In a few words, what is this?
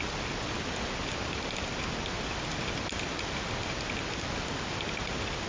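underwater clicks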